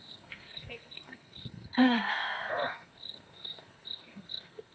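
Crickets chirping steadily, short high-pitched chirps about three times a second. About two seconds in, a person's voice cuts in loudly for about a second.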